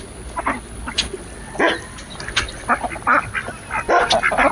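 Ancona ducks quacking: short, scattered calls, the loudest about two seconds in and again about four seconds in.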